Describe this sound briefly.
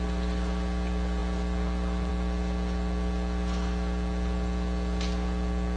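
Steady electrical mains hum with a ladder of harmonics, a buzz carried in the audio feed, with a couple of faint clicks.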